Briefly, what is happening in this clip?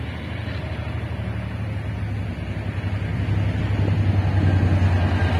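Taiwan Railways diesel-electric locomotive R157 approaching at speed at the head of a freight train, its engine roaring with a deep steady drone that grows louder as it comes closer.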